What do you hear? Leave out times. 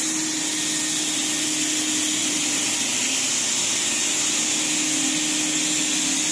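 Paint spray gun spraying base coat: the rushing hiss of air and paint over the steady hum of the spray rig's air supply.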